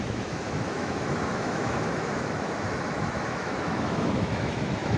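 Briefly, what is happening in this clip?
Sea surf washing over rocks, with wind noise on the microphone.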